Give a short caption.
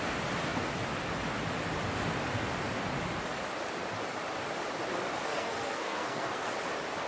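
Sea swell washing and breaking against rock inside a sea cave, a steady rush of water.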